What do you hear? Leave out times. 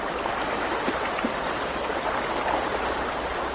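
Steady rush of a fast, shallow river running over stones and rocks in a riffle.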